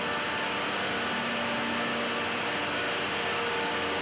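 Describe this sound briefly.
Cotton gin machinery running: a loud, steady, even noise with several steady humming tones through it.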